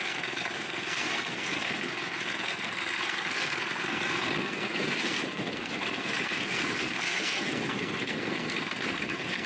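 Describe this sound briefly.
Motor vehicle engine running steadily on the move, heard from on board, with tyre and wind noise from driving over a gravel road.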